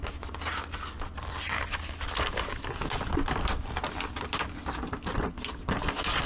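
Paper rustling and crinkling as a large folded paper sheet is pulled from an envelope and unfolded, in a run of short, irregular crackles.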